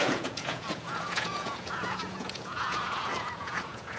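Wild geese honking, a run of short overlapping calls, with a few sharp clicks near the start.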